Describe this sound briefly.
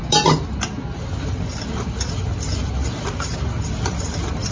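Wire whisk beating thick gram-flour dhokla batter in a stainless steel bowl: steady rapid clicking and scraping of the wires against the bowl.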